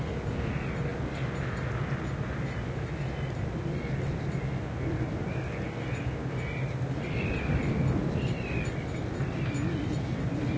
Wind, birds, machine and a metallic ringing in Paljassaare White Tower
This is a stereo setup with UsiPro microphones plus a Geofon attached to a metal nail in a fence. So 3 channels.
Location is called Paljassaare White Tower in google maps.
It is late winter. There is a lot of wind. You can hear the birds that nest in this place and some heavy machinery turning around the soil. I have no idea why they do this. You can also hear a metallic ringing from a loose piece of metal in a nearby powerline post.
Recorded on a MixPre6.
geofon, wind